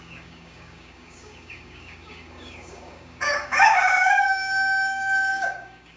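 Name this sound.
rooster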